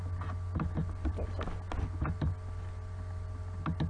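Steady low electrical hum from the recording setup, with a run of short sharp clicks and knocks: computer mouse clicks, a cluster starting about a second in and two more near the end.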